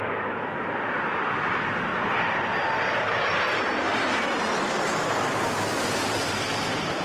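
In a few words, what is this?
jet airliner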